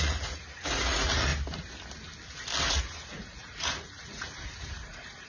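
Greenery stems and branches rustling in several short bursts as they are handled and pushed into a decorative urn arrangement; the longest burst comes about half a second in.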